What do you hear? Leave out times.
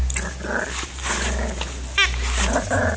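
Border terrier puppy growling in play while tugging at a rubber toy.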